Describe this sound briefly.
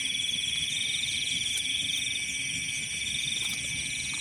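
A night chorus of insects such as crickets.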